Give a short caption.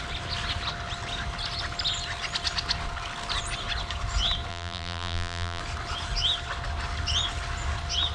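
A large flock of small birds at backyard feeders giving many short chirps and calls, over a steady low rumble and a faint steady hum.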